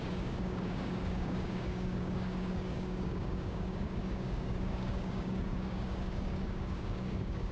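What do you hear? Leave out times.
Yamaha outboard motor driving a Quintrex 490 boat at speed, with the wake rushing and wind buffeting the microphone.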